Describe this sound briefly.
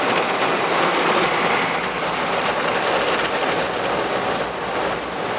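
Water jets spraying and drumming on a car's windshield and body in an automatic car wash, heard from inside the car, over a steady machine hum.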